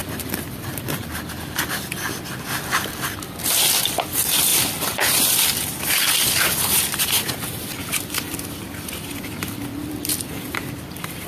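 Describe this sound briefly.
Hands working the soil of potted plants and pulling at leaves and weeds: rustling, crumbling and tearing.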